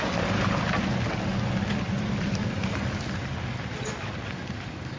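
Motor scooter engines running as they pass on a road, a low steady hum over general street noise, easing off toward the end.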